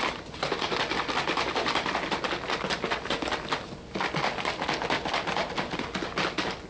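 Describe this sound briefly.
Heavy whipping cream and sugar-free Jell-O sloshing inside a small plastic container shaken rapidly by hand, with two short breaks. The liquid still splashes audibly, meaning the cream has not yet thickened.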